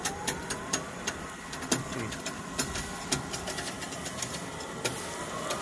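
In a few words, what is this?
vehicle engine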